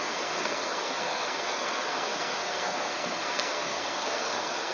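Steady background noise of a large indoor riding hall, with a few faint clicks.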